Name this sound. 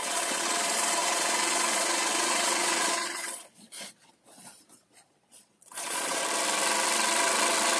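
sewing machine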